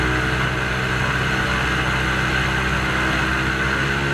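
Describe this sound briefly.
Airboat engine and propeller running loud and steady.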